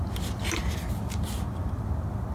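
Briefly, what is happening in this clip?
Plastic clicks and knocks as the handle of an Echo PB-2520 handheld leaf blower is handled and moved on its knob-fastened pivot.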